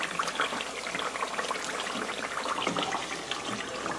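Coconut cream boiling down in a pan, a steady dense bubbling and crackling: the cream is being cooked until the oil separates out.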